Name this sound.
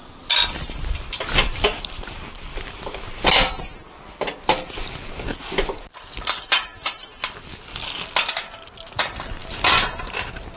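metal roof sheet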